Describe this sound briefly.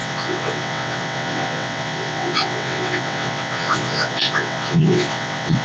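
People eating rice and curry with their hands from steel plates: scattered short wet clicks and smacks of chewing and fingers on the plates over a steady electrical hum.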